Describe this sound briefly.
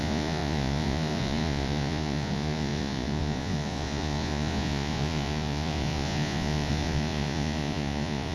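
Ocean surf breaking and washing onto a sandy beach: a steady rushing noise that swells a little now and then, with wind buffeting the microphone.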